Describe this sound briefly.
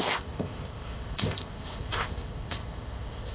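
Ratchet wrench clicking in four short bursts as it is swung back and forth, backing out stripped screws with a screw-extractor bit.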